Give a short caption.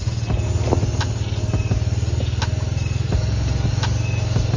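A large engine running steadily with a low drone, with scattered sharp clicks and knocks over it.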